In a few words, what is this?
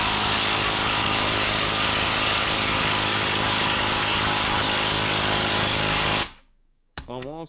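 impact wrench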